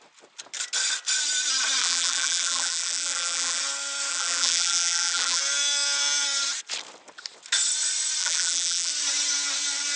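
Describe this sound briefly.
Milwaukee Sawzall reciprocating saw cutting through steel irrigation pivot pipe. It starts with a few short, irregular bursts and knocks.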